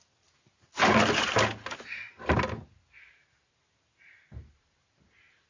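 A hay bale being heaved into a pickup truck bed and onto another bale: a loud thump with rustling hay about half a second in, a second thump about two seconds in, and a softer thud later.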